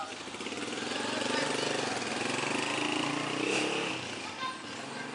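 Motorcycle tricycle engine passing close by: it grows louder from about half a second in, is loudest in the middle, and fades again near the end.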